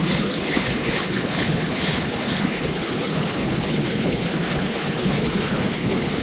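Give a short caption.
Steady rushing of river rapids.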